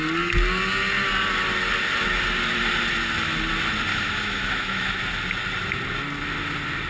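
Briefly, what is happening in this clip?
Snowmobile engine running along a trail, its pitch rising and falling again and again with the throttle, under steady wind noise on the microphone. A few times heavy jolting thumps break in.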